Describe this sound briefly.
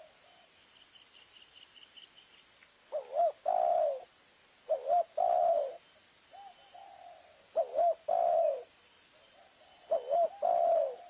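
Spotted dove cooing.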